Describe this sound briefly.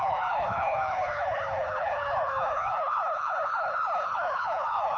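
Several police sirens sounding together: a fast yelp under slower wails that rise and fall over and over, from an approaching convoy of police vehicles and motorcycles.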